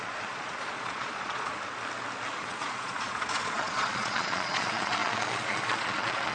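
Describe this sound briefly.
HO scale model trains rolling past on the layout track: a steady rattling rush of small metal wheels on rails with faint clicks.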